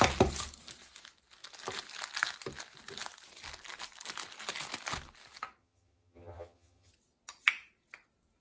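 Plastic parts bag crinkling and rustling as it is handled and opened, starting sharply and running for about six seconds; then a few light clicks as the plastic clutch quadrant is taken out and handled.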